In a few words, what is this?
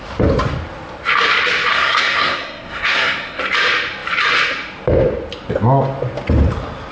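pouring liquid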